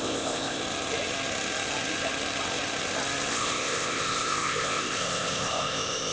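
Align T-Rex 700N nitro RC helicopter's glow engine running on the ground with the rotor turning, its pitch rising steadily through the second half as the head spools up toward lift-off.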